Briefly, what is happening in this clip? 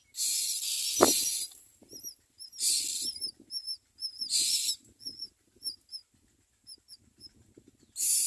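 Common myna nestlings begging: repeated short, harsh, high calls with runs of fast high chirps between them.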